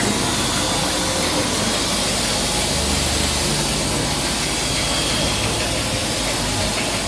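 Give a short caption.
Engine of a gondola's cable winch running steadily under a constant hiss.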